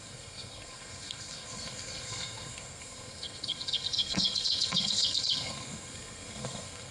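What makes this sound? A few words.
songbird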